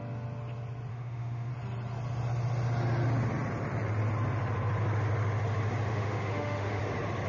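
A diesel-hauled express train passing at speed. The locomotive's low engine hum drops slightly in pitch as it goes by, while the rushing noise of the coaches on the rails swells and then holds.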